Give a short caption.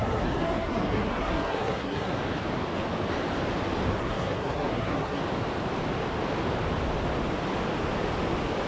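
Ocean surf breaking and washing over a rock ledge in a steady rush of white water, with wind buffeting the microphone.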